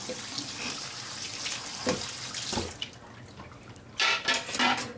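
Cold tap water running into a metal mesh strainer of cooked tortellini in a kitchen sink, rinsing them to cool them, until it stops abruptly about three seconds in. A second later come a few loud clattering knocks, the strainer being handled in the sink.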